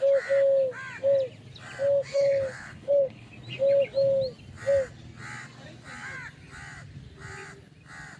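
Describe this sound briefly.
Birds calling.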